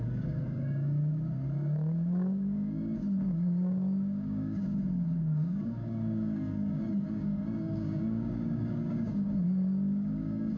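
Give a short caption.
Audi Quattro A2 rally car's turbocharged five-cylinder engine heard from inside the cockpit, its revs repeatedly climbing and dropping with gear changes and braking for corners.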